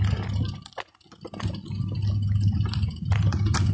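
BMX tyres rolling over a brick-paved path: a steady low rumble with rapid clicking and rattling, dropping out for a moment about a second in.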